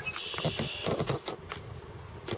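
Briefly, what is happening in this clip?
Wild birds calling outdoors: short high chirps and a quick trill.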